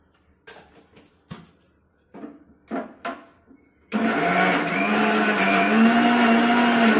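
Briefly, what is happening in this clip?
Electric mixer grinder (mixie) grinding garlic, green chillies and khosla into a paste: a few clicks as the jar is set in place.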